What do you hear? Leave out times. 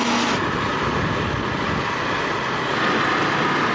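Motorcycle taxi running along a rough dirt road, heard from the pillion seat: steady engine and road noise. It is a run of short clips that cut abruptly from one to the next, with the level jumping up and down at each cut.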